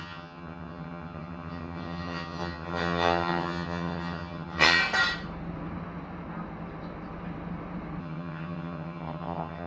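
Steady low hum of a truck-mounted crane's engine running, with a loud metallic clang about four and a half seconds in that rings briefly as the hoisted steel machine section knocks against metal.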